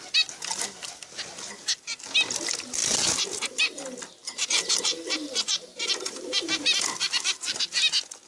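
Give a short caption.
Caged zebra finches calling in quick runs of short, high chirps, with bursts of wing fluttering.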